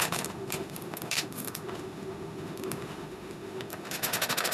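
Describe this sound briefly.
Hand ratcheting screwdriver clicking in rapid runs as bolts are driven into a carburetor cover, three long runs with a few single light knocks between them.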